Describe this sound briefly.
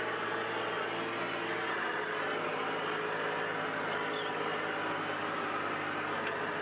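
John Deere loader tractor's engine running steadily as the machine drives along, with a low, even drone.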